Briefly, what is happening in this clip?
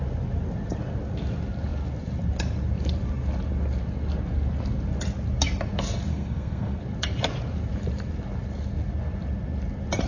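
A metal spoon stirs vegetables in a clay pot of simmering broth, knocking and scraping against the pot now and then.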